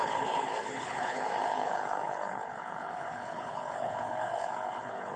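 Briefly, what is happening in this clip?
Street traffic: motorbike and car engines passing, swelling and fading as they go by.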